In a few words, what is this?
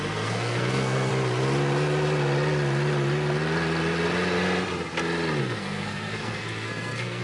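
car engine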